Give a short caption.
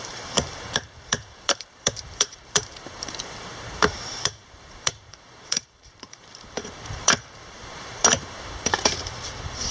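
Hatchet chopping a cedar plank held upright on a wooden stump, hewing off pieces.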